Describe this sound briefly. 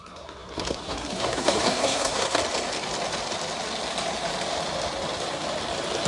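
Motorised LEGO train running on plastic LEGO track: a motor whirring and wheels clattering over the track joints.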